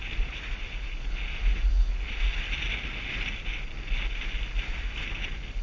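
Skis hissing and scraping over groomed snow, the hiss swelling and fading every second or two, over a steady low rumble of wind on the microphone.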